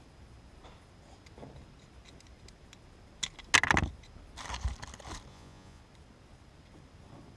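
VW Scirocco trunk light's clear plastic housing being handled and pulled apart: two short clusters of sharp plastic clicks and rattles a little past halfway, the first the loudest.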